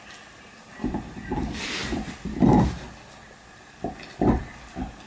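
Dog gnawing on a chew bone: irregular spells of chewing and grinding, one stretch in the first half and a shorter, sharper run near the end, with a pause between them.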